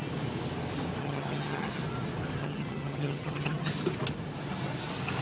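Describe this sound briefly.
Car driving along a snowy road, heard from inside the cabin: a steady low engine and road hum.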